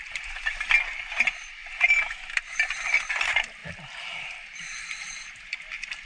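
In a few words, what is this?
water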